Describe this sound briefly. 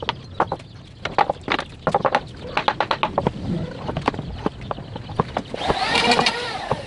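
Claw hammer striking a wooden board in quick, irregular runs of sharp taps.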